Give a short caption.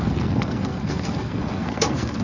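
Steady rain falling on the canvas of a lavvu tent, heard from inside as an even low patter, with a few sharp clicks over it.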